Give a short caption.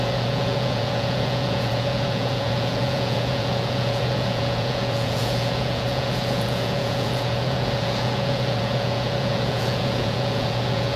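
Interior noise of a JR East 205-series electric commuter train: a steady low hum and rumble with a constant higher tone, unchanging in pitch or level.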